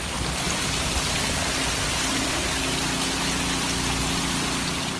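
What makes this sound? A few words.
engine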